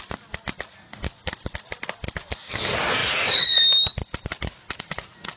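A string of firecrackers popping in quick, irregular succession. For about a second and a half in the middle, a spark-spraying firework gives a loud hissing whistle that drops slightly in pitch and then cuts off suddenly.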